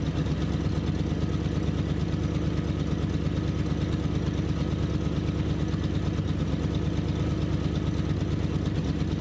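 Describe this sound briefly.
1978 Chevrolet pickup's engine idling steadily, warming up after a cold start.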